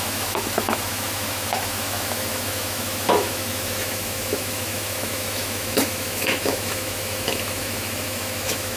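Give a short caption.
A frying pan of fried tofu and leeks sizzling with a steady soft hiss on a gas burner, while seasoning bottles are handled over it, giving about ten sharp clicks and knocks.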